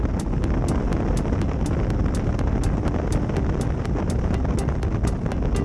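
Wind rushing over the microphone on a moving Yamaha Super Ténéré XT1200Z, with the low rumble of the motorcycle and road noise at road speed. A light, regular high ticking runs through it, about four times a second.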